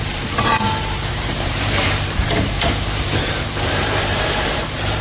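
A few light clicks and taps of a utensil against a non-stick frying pan as a bite of the fried potato dish is scooped out to taste. The loudest tap comes about a second in and two smaller ones near the middle, over a faint steady background hiss.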